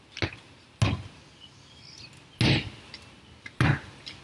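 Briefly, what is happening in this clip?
Volleyball being hit off forearms and hands and bouncing on concrete: a long string of sharp slaps and thuds at irregular spacing.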